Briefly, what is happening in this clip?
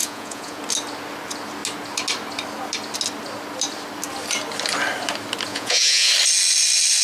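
Sharp metal clinks as a wheel hub assembly is handled.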